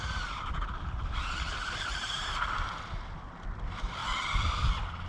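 Brushless electric motor of a 1/16-scale RC car whining as it drives on tarmac, rising and falling in pitch with the throttle in two spells, one about one and a half seconds in and one about four seconds in.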